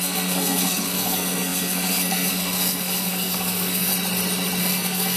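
Metal lathe running with a steady hum, spinning a tractor brake disc in its chuck while the disc is being resurfaced.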